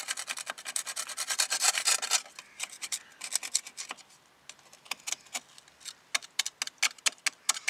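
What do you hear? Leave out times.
Metal scraper blade scraping barnacles and marine growth off an outboard motor's metal bracket, in quick rasping strokes.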